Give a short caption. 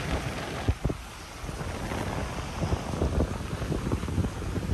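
Wind buffeting the microphone over the wash of waves on the shore.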